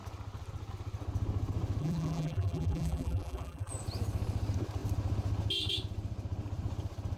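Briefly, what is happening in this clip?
Motorcycle engine running steadily.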